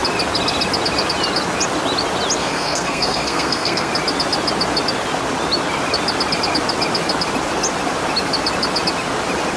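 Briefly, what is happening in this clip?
Steady rush of a waterfall.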